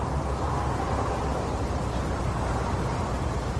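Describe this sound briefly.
Steady background noise from a surveillance camera's audio, an even hiss with a low hum underneath and no distinct knocks or impacts.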